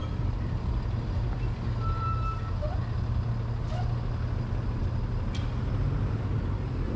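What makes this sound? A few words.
truck engine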